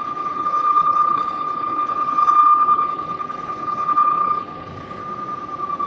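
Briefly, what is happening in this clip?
CNC lathe cutting long chuck jaws, a steady high-pitched whine as the tool feeds outward along the bore.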